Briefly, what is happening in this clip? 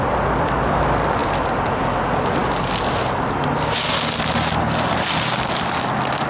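Footsteps crunching through dry leaves, grass and twigs.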